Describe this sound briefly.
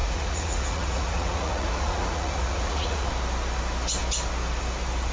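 Steady low electrical hum under background hiss.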